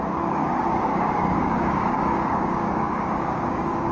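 Motorcycle cruising steadily at low city speed, a faint even engine hum under wind rushing over the camera microphone.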